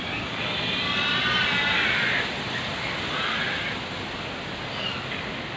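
Breeze blowing through garden trees and leaves as a steady rushing noise, with a bird calling loudly over it: one long call in the first half, then shorter calls later.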